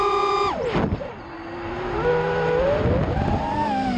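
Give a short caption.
Racing quadcopter's four Emax RS2306 2400kv brushless motors spinning 5-inch three-blade Dalprop props, whining as heard from on board, the pitch rising and falling with throttle.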